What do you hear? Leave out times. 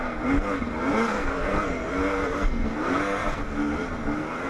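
Dirt bike engine revving up and down over and over as the bike is ridden up a dirt trail, heard from a helmet-mounted camera, with low wind rumble on the microphone and some clatter from the bike.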